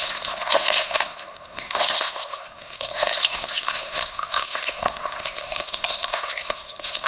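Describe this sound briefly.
Pink slime with foam beads being pressed and pulled between fingers: an irregular stream of small wet, sticky clicks and pops.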